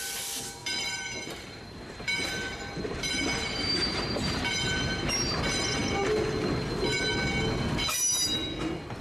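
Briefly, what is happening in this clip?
Steam locomotive with its train rolling past with a steady rumble.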